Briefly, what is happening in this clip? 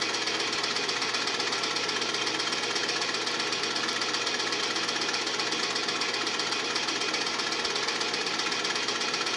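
Steady, fast mechanical clatter of a film projector running, unchanged throughout: the mechanism noise of old silent home-movie film being played back for transfer.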